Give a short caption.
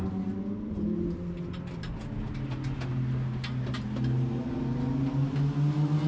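Nissan Silvia S15 race car's engine driven hard on track, its note climbing with the revs and dropping back at gear changes several times.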